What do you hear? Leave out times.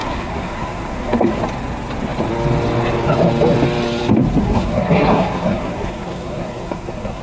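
Motorcycle engines revving as the bikes pull away from the traffic light.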